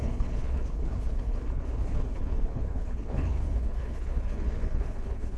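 Motorcycle riding along at moderate speed, recorded on the bike: steady engine hum under a constant low wind rumble on the microphone.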